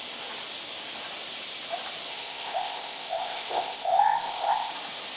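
Steady high-pitched hiss of a summer insect chorus, with a few short higher calls scattered through the middle, the loudest about four seconds in.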